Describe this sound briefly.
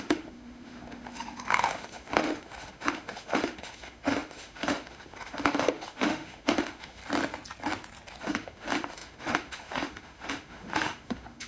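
Hard clear ice being bitten and chewed.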